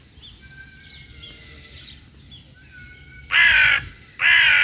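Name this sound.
crow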